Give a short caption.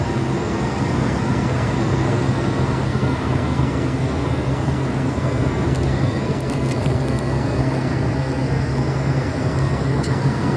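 Steady engine drone and road noise heard inside a lorry's cab while driving, with a low hum that holds even throughout.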